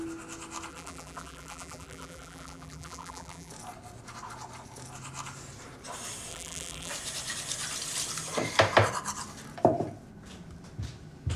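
Manual toothbrushes scrubbing teeth, a quiet rapid scratching that grows stronger past the middle, with several sharp knocks about two-thirds of the way in and a few lighter ones near the end.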